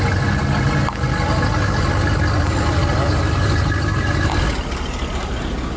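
Deep, steady exhaust rumble of a car engine as a car rolls past at low speed, dropping off nearly five seconds in. A single sharp click about a second in.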